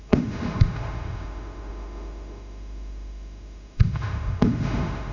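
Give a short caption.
Japanese aerial firework shells bursting overhead: eight sharp bangs, three of them in quick pairs, each trailing off in a rumbling echo.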